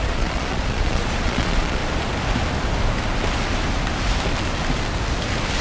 Chapel Fields, Helperthorpe, Malton, UK - inside polytunnel ... outside storm ...
inside polytunnel outside storm ... dpa 4060s on pegs to Zoom H5 clipped to framework ...